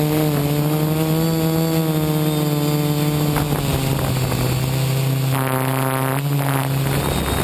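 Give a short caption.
F450 quadcopter's electric motors and propellers buzzing steadily, heard from the onboard camera, with the pitch drifting up and down as the throttle changes.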